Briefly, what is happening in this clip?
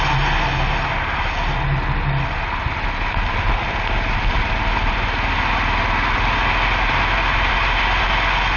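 Yamaha TT600RE single-cylinder four-stroke motorcycle running steadily on a gravel road, mostly buried in a steady rush of wind and tyre noise.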